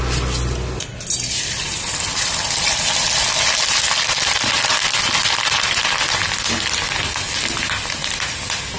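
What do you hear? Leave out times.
Dried leftover rice grains deep-frying in hot oil in a steel pan.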